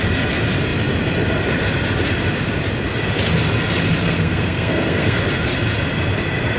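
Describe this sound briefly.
Long rake of empty steel coal hopper wagons rolling past, with steady rumbling and the clatter of wheels over the rail joints. A steady high-pitched squeal from the wheels on the rails runs over it.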